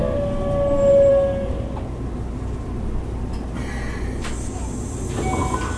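Keikyu 600 series electric train running, heard from inside a passenger car. A high motor whine falls slowly in pitch and dies away about one and a half seconds in, leaving the low rumble of the running gear.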